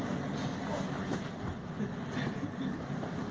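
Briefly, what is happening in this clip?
Cabin noise inside a MAN Lion's City Hybrid city bus: a steady low hum under even running noise, with a faint thin high tone throughout.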